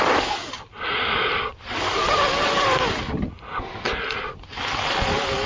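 A person blowing hard into the embers of a small campfire to bring back a fire he had smothered: about four long, forceful breaths, one after another with quick pauses between, the air whistling faintly.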